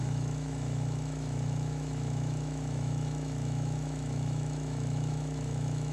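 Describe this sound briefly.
Twin-head dry rocking-piston vacuum pump, electric, switching on and running.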